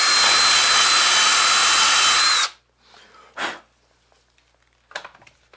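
Power drill running at steady speed with a high whine, its twist bit boring a hole into a wooden block. It stops abruptly a little under two and a half seconds in, and a couple of light knocks follow.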